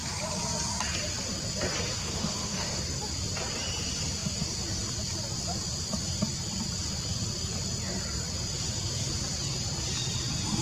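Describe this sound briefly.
Steady, high-pitched chorus of insects droning without a break over a low background rumble.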